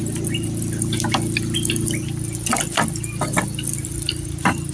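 Whole conch shells being set down on a metal grill rack, knocking against the bars with several sharp clacks a second or so apart, over a steady low hum.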